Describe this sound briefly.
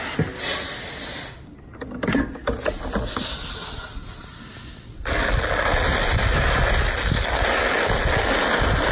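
Wind rushing over the microphone while acacia seed is poured out to winnow it in the breeze: a steady hiss with a low rumble.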